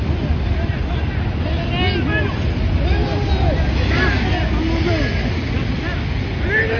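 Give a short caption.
Wind buffeting the microphone with a steady low rumble, under distant shouts and calls from players on the pitch.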